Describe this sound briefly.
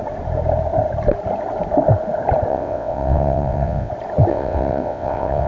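Underwater sound picked up by a camera held below the sea surface: a steady muffled hum with scattered clicks and crackles and the gurgle of moving water.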